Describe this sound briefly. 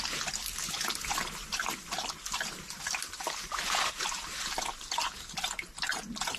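Dog lapping water from the pond, a long run of quick, irregular wet laps.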